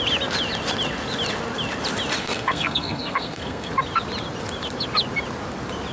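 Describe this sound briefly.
Young chickens peeping.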